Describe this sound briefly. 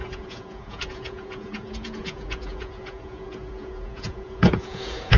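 Workbench handling sounds: a one-handed bar clamp released and slid off the work, and hardwood pieces knocked and set down on the bench. Scattered clicks and knocks.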